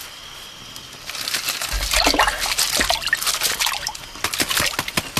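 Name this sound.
frog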